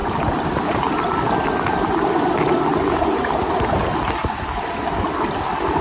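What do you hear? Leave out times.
Stream water flowing over rocks, picked up by a camera under the water: a steady, muffled bubbling rush with a few small clicks.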